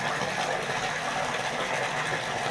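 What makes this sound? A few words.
running water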